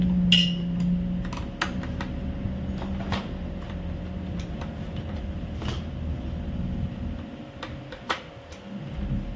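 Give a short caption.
Scattered light clicks and taps of a screwdriver against an Epson L3210 inkjet printer's plastic parts and frame as the printer is taken apart, over a steady faint hum.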